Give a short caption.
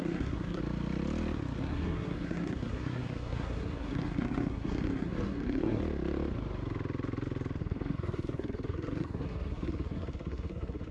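Suzuki RMX450Z dirt bike's single-cylinder four-stroke engine running under load on a trail ride, its note rising and falling again and again with the throttle.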